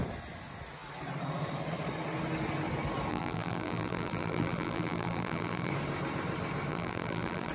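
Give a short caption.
Steady idling engine hum while a tractor is refuelled from a farm tank's electric transfer pump and nozzle.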